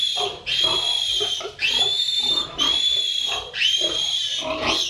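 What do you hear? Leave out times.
Piglets grunting and squealing in a crowded pen.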